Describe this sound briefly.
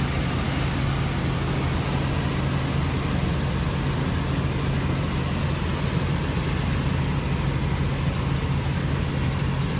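Helicopter in flight heard from inside the cabin: steady engine and rotor noise, a constant drone with a strong low hum.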